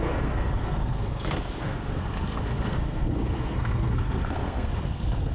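Motorcycle riding along, a steady low engine rumble mixed with wind noise on the microphone.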